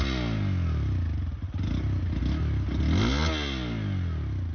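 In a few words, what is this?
motorcycle engine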